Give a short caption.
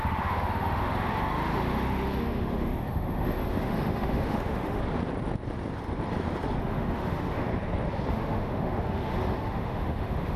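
Yamaha XT660Z Ténéré's 660 cc single-cylinder four-stroke engine running steadily at low speed, heard from the saddle together with road noise from the slow-moving traffic alongside.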